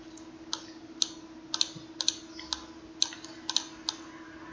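About a dozen sharp, irregularly spaced clicks of a computer keyboard and mouse, some in quick pairs, over a faint steady hum.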